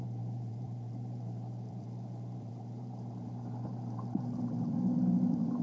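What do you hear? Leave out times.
Reef aquarium sump equipment running: a steady electric pump hum over water flowing and splashing.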